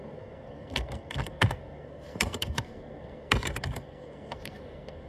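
Computer keyboard keys clicking in three short bursts of typing, with a couple of single key taps after them.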